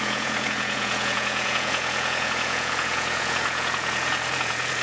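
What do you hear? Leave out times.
New Holland LX565 skid steer's diesel engine idling steadily.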